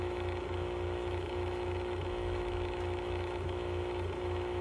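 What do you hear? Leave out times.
Steady electrical hum with a low throb pulsing at a regular rate and no other clear event.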